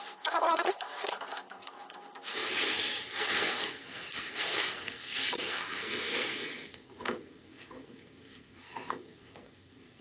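Slip-joint pliers pushing a roller chain's master-link spring clip onto the link pins: soft steel scraping and rubbing for a few seconds, with one sharper click partway through and a few light clicks afterwards.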